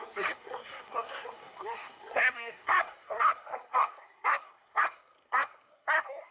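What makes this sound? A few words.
dog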